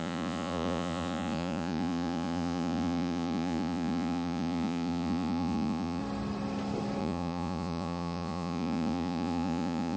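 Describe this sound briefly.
Menzi Muck M535 spider excavator's diesel engine running steadily.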